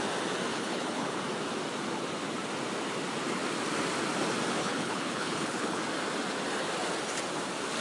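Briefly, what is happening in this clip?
Surf breaking and washing up a sandy beach in a steady rush of foam.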